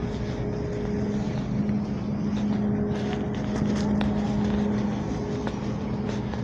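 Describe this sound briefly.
Steady low machine hum of store equipment, holding a constant pitch, with scattered light clicks and rustles over it.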